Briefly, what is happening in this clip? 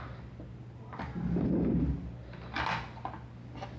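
Small white plastic switch box being handled and fitted onto a wooden board: a few sharp plastic clicks and knocks.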